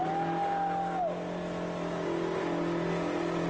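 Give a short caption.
The Bandag Bullet burnout truck's engine is held at high, steady revs while its rear tyres spin and smoke, an even engine note over tyre noise.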